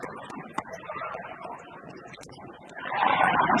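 Badminton arena crowd noise with a few sharp racket-on-shuttlecock hits during a doubles rally. About three seconds in, the crowd breaks into loud cheering as the rally ends and the point is won.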